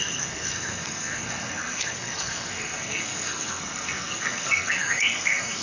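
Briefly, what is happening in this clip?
Handling noise from a leather knife pouch and a small plastic bag: scattered light clicks and rustles over a steady high hiss.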